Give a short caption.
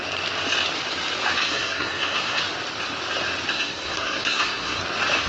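Small wood fire of twigs and dry leaves crackling, with irregular snaps and rustling of dry sticks and leaf litter as they are handled and fed into the flames.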